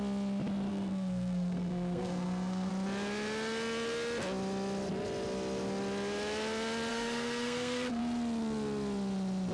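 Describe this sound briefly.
Yamaha MT-09's three-cylinder engine through an Akrapovic carbon exhaust, heard on board while riding, very loud. Engine speed repeatedly climbs and drops with short sudden breaks in the sound as it is run through the gears.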